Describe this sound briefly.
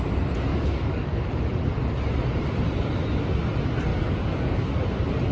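Steady, deep rushing noise of falling water from Niagara's American Falls, even and unbroken.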